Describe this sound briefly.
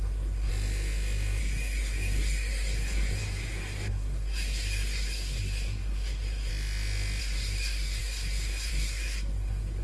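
Bench grinder motor running with a steady electric hum, and a harsh hiss each time a vise casting is pressed against the spinning wheel.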